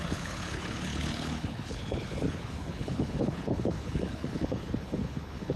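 A steady low rumble of a moving vehicle or passing traffic. From about one and a half seconds in, irregular gusts of wind buffet the microphone.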